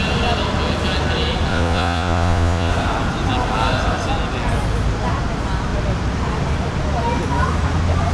Jian-Guo Elementary School, Kaohsiung City - Parents waiting for children
Parents waiting for students after class, Sony PCM D50